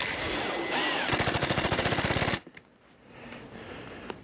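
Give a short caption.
Polystyrene foam insulating panels being handled and fitted against wooden beehive boxes.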